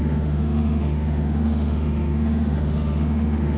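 Truck engine idling: a steady low hum that does not change.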